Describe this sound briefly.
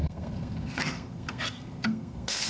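Clicks, clinks and scrapes of a Fox Float X2 rear shock's metal parts being handled and slid apart during disassembly.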